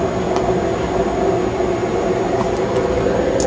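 Steady background hum and hiss, with a few faint, short clicks from the late 2008 aluminum MacBook's glass trackpad as About This Mac is opened.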